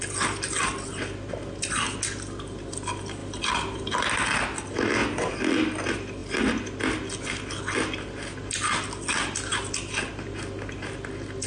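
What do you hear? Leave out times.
Carbonated ice being bitten and crunched close to the microphone. First comes a very loud, dense run of crunching.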